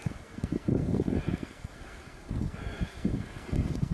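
Footsteps trudging through deep, fresh snow, with wind buffeting the microphone in irregular low rumbles, loudest about a second in and again near the end.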